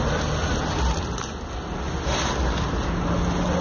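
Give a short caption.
Tall grass rustling and swishing as someone moves through it, with a few short crackles, over a steady low rumble of wind on the phone microphone.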